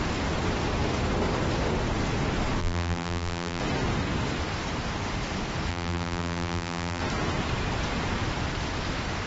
Soundscapes > Nature
250503 160319 FR Thunderstorm over suburbs
Spring thunderstorm passing over the suburbs. I made this recording from my balcony, located in Nanterre (suburbs of Paris, France) during a relatively hot afternoon of may 2025. One can here rain (quite heavy at times) falling on the leaves of the trees, on the concrete of the street, and on the metallic fence of the balcony, while a massive thunder storm was passing over the suburbs on the east of my position, with thunder rolling almost continuously. From time to time, one can also hear some vehicles passing by in the wet street. At the end of the file, the rain stops gradually, and the storm fades away. Recorded in May 2025 with a Zoom H5studio (built-in XY microphones). Fade in/out applied in Audacity.
street, town, thunder, rainstorm, weather, raining, field-recording, lightning, city, Nanterre, France, wet, thunderbolt, thunder-roll, atmosphere, vehicles, thunderclap, suburb, ambience, rainy, suburban, thunder-strike, rain, thunderstorm, soundscape